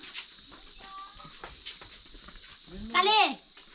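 A goat bleating: a loud quavering call that rises and falls about three seconds in, after the falling end of another bleat at the very start.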